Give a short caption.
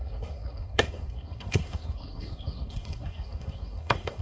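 Bamboo being chopped with a blade.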